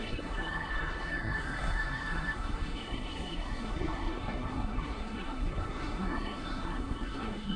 Minquan West Road - in the MRT Station